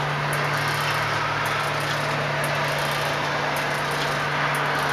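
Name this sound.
church bell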